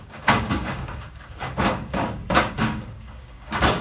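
Electrical cable being pulled and worked through the holes in a van's bare sheet-metal body panels: a series of about six rough scrapes and knocks against the metal, loudest about half a second in and again near the end.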